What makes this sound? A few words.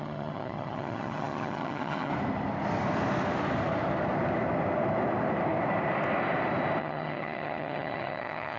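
jet airliner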